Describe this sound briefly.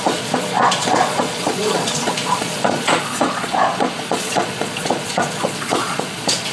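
A stirring rod tapping and scraping against the inside of a glass beaker in a steady run of light, quick ticks as a cosmetic emulsion is stirred by hand.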